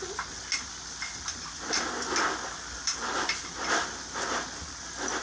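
Light kitchen clatter: scattered clicks and knocks with a few soft scraping stretches, from a spoon stirring in a skillet and a cabinet being rummaged through.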